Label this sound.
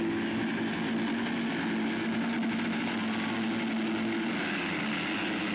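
motorcycle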